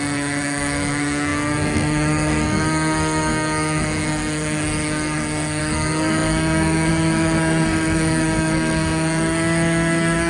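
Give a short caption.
Electric pusher motor and propeller of a Tek Sumo foam flying wing, heard from its onboard camera in flight: a steady droning whine that drifts in pitch with the throttle.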